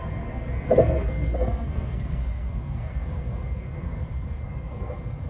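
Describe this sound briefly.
Arlanda Express electric train running, its steady low rumble heard from inside the passenger car.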